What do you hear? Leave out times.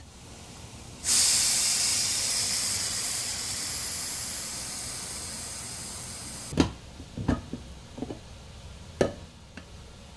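Pressure cooker letting out its steam as the weight valve is lifted.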